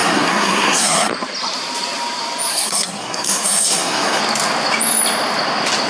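Forest ambience: short high-pitched chirps that fall in pitch repeat every second or two over a steady high insect hum. Two sharp clicks, the first the loudest sound, about a second in and near the middle.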